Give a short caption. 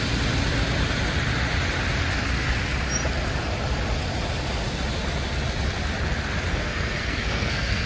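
Steady city street traffic: an even low rumble of passing vehicles with a continuous tyre hiss.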